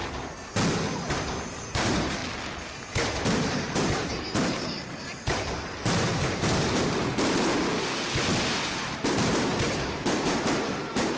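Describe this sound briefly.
Fireworks display.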